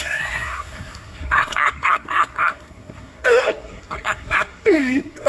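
A man laughing hard, in runs of short, rapid bursts of about four or five a second, with a gliding vocal sound at the start and a low one near the end.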